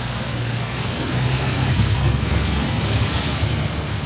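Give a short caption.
Floodwater rushing in a street with heavy typhoon rain: a loud, steady hiss.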